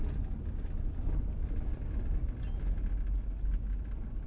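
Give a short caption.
Inside a car driving slowly along an unpaved dirt road: a steady low rumble of engine and tyres.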